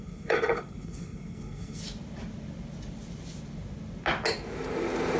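Ceramic bowls set down on the glass top of an induction cooktop: two sharp clacks, each followed at once by a smaller knock, about half a second in and again near four seconds. Near the end a steady machine hum comes up and grows louder.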